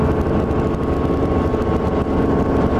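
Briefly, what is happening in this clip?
Helicopter in flight: steady engine and rotor noise, heard from inside the cabin.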